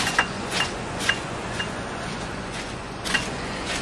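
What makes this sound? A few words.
footsteps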